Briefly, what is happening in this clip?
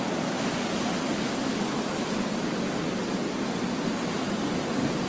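Heavy hurricane-swell surf: waves breaking offshore and whitewater washing up over a rocky shore, a steady, even rush of sea noise.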